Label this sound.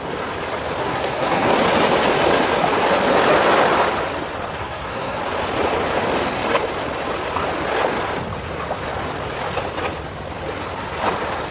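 waves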